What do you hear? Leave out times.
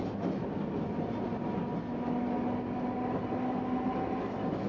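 Tosaden Kōtsū Model 700 streetcar running, heard from inside the car: a steady rumble of wheels on rail with a drifting motor and gear hum, and a few scattered clicks over rail joints.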